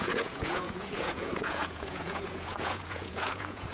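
Irregular knocks and crunching footsteps as a handheld camera is carried along a dirt path, with faint voices in the background.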